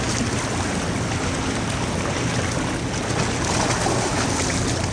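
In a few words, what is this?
wind and waves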